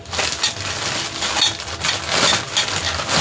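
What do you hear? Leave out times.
Clear plastic wrapping crinkling and rustling in irregular crackles as it is pulled off a new motorcycle exhaust pipe.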